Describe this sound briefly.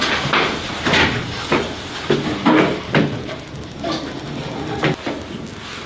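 Passenger lift's sliding steel doors opening and closing, with clunks and knocks from the doors and car, over shop background noise.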